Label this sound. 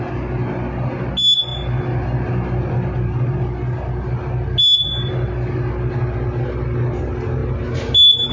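fire alarm panel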